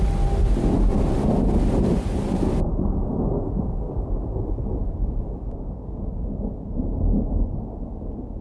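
Thunderstorm ambience: steady rain with low rolling thunder. The rain's hiss cuts off suddenly about two and a half seconds in, leaving a low rumble that slowly fades.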